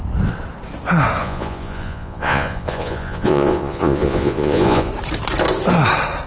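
Metal scrap being pulled and scraped off a magnet-fishing magnet by hand, in a series of separate rubs and knocks, with a few short huffs of breath.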